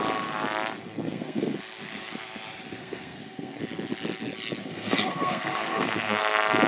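Radio-controlled helicopter manoeuvring, its rotor and motor whine gliding up and down in pitch. It is loudest near the start and again for a couple of seconds past the middle, quieter in between.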